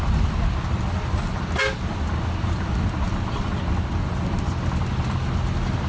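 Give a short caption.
Steady low rumble of a vehicle on the move.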